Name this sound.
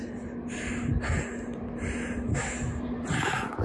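breathing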